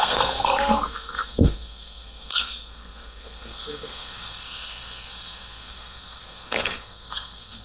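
Steady, high-pitched chorus of insects, with a few short sharp taps scattered through it.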